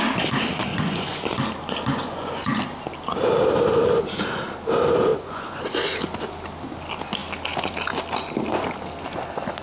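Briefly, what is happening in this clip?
Close-miked chewing and mouth sounds of a person eating pasta, with sharp clicks of a metal fork scraping and tapping the plate.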